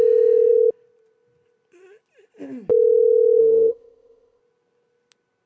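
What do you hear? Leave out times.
Telephone ringback tone of an outgoing call ringing unanswered, heard through the phone line.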